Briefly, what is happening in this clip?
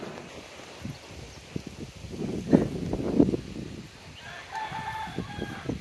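A road vehicle passing close by.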